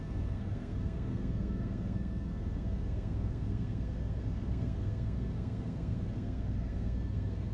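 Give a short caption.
Helicopter in flight heard from inside the cabin: a steady rotor and engine drone with a thin, constant whine above it.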